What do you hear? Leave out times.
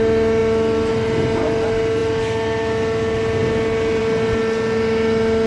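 Horizontal cardboard baler's hydraulic power unit running with a steady, loud whine.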